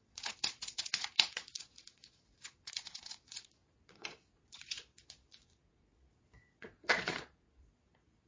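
Clear cellophane lollipop wrappers crinkling as they are handled, in short, irregular crackles, with one louder rustle about three quarters of the way through.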